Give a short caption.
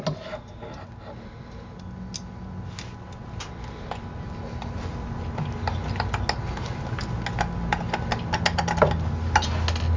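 Small metal parts of an old Foredom Series H flex-shaft motor clicking and clinking under hand: acorn nuts and washers are handled and the motor housing is worked apart to expose the armature.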